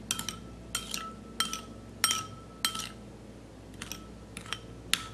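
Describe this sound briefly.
Metal spoon stirring a thin fish-sauce and chili dressing in a small ceramic bowl, clinking against the bowl's side: a dozen or so light taps at irregular intervals, each with a short ring.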